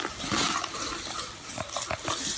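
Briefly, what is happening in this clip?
A young African elephant feeding on hay and cut grass: faint, irregular crunching and rustling as the trunk gathers and breaks the stalks and the elephant chews.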